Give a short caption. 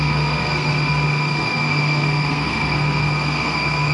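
Cabin noise of a Tupolev Tu-134B-3 in flight: the steady rush and hum of its two rear-mounted Soloviev D-30 turbofans.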